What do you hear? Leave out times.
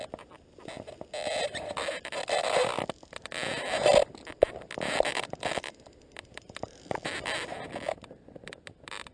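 Irregular rustling and scraping close to the microphone, in uneven bursts with sharp clicks: handling noise from a body-worn camera moving among bankside grass and gear.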